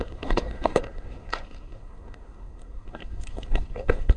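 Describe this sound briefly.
Golden retriever chewing and smacking wetly on raw beef steak and mandarin segments, in a run of quick clicks and smacks, with light clinks of a steel knife and fork against a ceramic plate.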